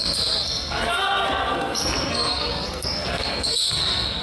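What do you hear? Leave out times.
Live basketball game in a large sports hall: the ball bouncing on the court and players' voices calling out, with the echo of the hall.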